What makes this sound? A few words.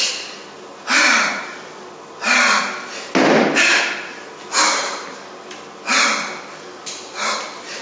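breathing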